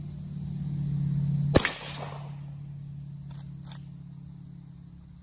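A single rifle shot from a Marlin 1894 lever-action in .45 Colt (pistol ammunition in a 20-inch barrel), about one and a half seconds in, with a short echo after it. Two light clicks follow about two seconds later as the lever is worked.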